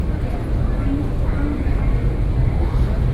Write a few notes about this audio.
From the street to go into the underground floor of the station, After the station hall toward the station platform, Then enter the subway car, Binaural recording, Zoom H6+ Soundman OKM II